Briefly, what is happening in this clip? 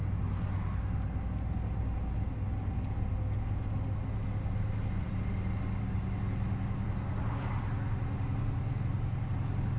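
DAF XF truck's diesel engine running steadily on the road, a low drone with tyre and road noise. A few brief swishes pass over it.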